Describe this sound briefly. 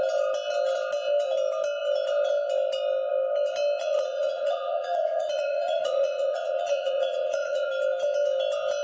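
Handmade metal goat bells on leather straps shaken by hand, clanging rapidly and ringing together in several notes.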